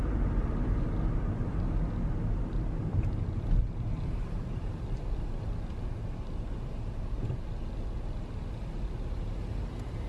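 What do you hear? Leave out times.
Steady road and engine noise of a car driving along, heard from inside the car.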